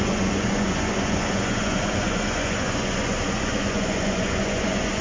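Full-size GM SUV's V8 engine idling steadily with the A/C on, a constant whir with a low hum, heard up close at the front grille.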